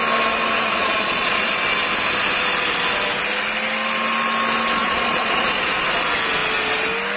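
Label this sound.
tile cutter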